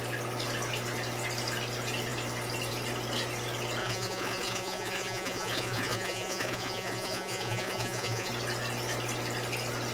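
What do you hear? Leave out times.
Saltwater aquarium's running water, a steady trickle and splash with fine crackle over a low, steady hum.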